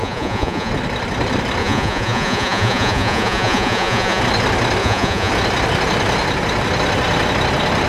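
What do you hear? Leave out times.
Diesel engine of a 2003 Mack CH600 semi tractor idling, with a thin steady high whine over the rumble.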